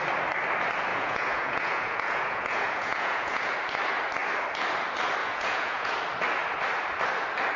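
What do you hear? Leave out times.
Spectators applauding in a hall after a point.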